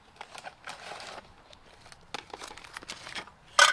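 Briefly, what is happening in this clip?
Metal camp cookware handled on a portable butane stove: an irregular run of sharp clinks and knocks as pots, pan and utensils are set down and moved.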